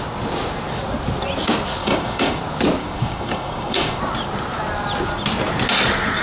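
Scattered sharp clicks and taps of a screwdriver and snap ring against an oval window frame as the snap ring is forced into its seat, about six of them, the loudest near the end.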